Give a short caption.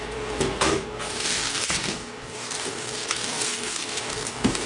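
Clear plastic stretch wrap and bubble wrap crinkling and crackling as it is pulled and torn off cardboard shipping boxes, with a few sharper clicks and knocks of the boxes being handled.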